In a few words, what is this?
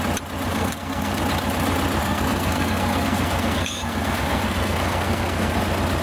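tractor engine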